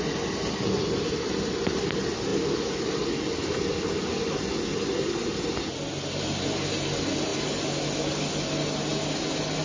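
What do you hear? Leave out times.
Steady rushing of running water.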